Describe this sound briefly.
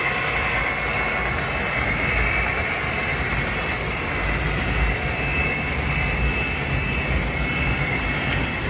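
Model train locomotives running on the layout: a steady whir of electric motors and gearing with wheels rolling on the rails, and a few faint clicks.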